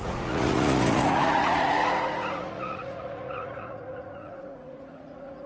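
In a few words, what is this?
car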